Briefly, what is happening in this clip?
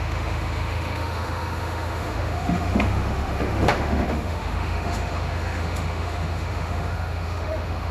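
JCB 3DX backhoe loader's diesel engine running steadily as the backhoe arm works.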